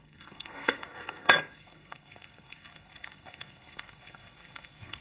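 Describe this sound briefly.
A bare hand squishing and swirling chunks of softened butter into beaten eggs and sugar in a glazed earthenware dish.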